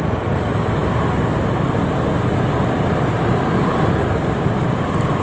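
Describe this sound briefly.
Motorcycle riding slowly through dense rush-hour traffic: its own engine and the engines of the many motorcycles and cars around it running steadily, with road noise, a constant mix without any single standout event.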